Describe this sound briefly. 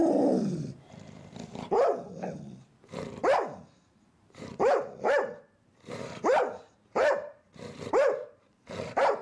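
English springer spaniel barking and 'talking': a long wavering call that falls in pitch opens it.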